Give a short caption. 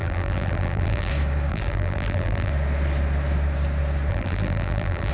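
Truck engine and road noise heard from inside the cab while cruising on a highway: a steady low drone with light rattles over it.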